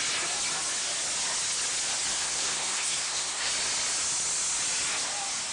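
Espadas, handheld bamboo-tube gunpowder fireworks, burning and spraying sparks with a loud, steady hiss.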